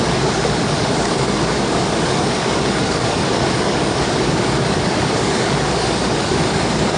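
Steady rush of a rocky river's rapids and small waterfall, an even unbroken wash of water noise.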